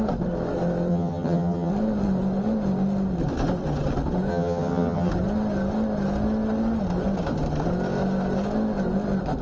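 Volvo 940 Group H rally car's engine heard from inside the cabin, held at high revs and dipping in pitch then climbing again several times as the driver changes gear and lifts off. A constant roar of tyres and gravel runs underneath.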